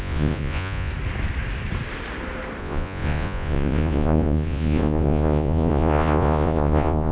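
Wind buffeting the microphone in a low, noisy rumble that grows heavier about halfway through, with faint footsteps on the pavement.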